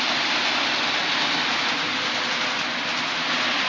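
00 gauge model train running on the layout's track: a steady rushing noise with a low motor hum.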